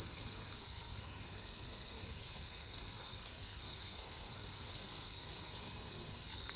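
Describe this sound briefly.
Steady chorus of crickets and other insects trilling, with a short chirp repeating at a regular pace above the continuous high drone.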